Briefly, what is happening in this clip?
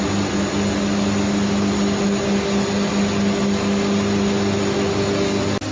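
Steady drone of running FDY yarn spinning and winding machines: a low hum with a constant high hiss.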